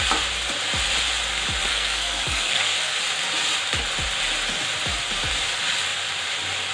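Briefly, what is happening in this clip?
Diced green bell pepper and onion sizzling in hot oil in a stainless steel kadai while a steel spatula stirs and scrapes through them, with scattered sharp clicks of the spatula against the pan.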